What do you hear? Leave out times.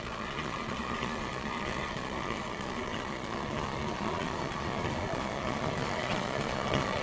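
Narrow-gauge steam locomotive Russell, a Hunslet 2-6-2 tank engine, running past with its train of carriages, growing louder as it approaches.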